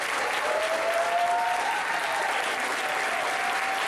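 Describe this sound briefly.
Audience applauding steadily.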